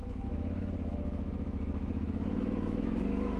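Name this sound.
motorcycle engine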